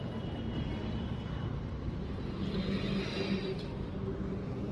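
Road traffic running: a steady rumble of engines and tyres with a low engine hum, swelling briefly about three seconds in as a vehicle passes.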